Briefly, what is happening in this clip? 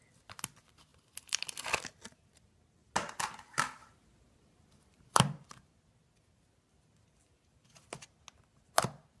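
Slime being squeezed and poked with fingers: sharp, sticky pops and clicks at irregular intervals, with quiet gaps between them.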